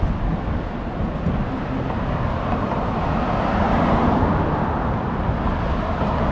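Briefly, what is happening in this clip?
City street traffic noise: a motor vehicle passing.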